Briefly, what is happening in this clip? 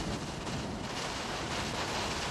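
Hurricane-force wind and wind-driven rain heard from inside a vehicle.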